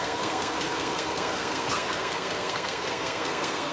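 Small plastic mini sewing machine running steadily as fabric is fed through it: a constant motor whine with a fast, even needle clatter, and a brief click about two seconds in.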